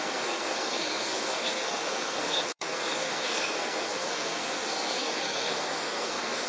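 Steady outdoor background noise with a few faint, short, high bird chirps now and then; the sound drops out completely for an instant about two and a half seconds in.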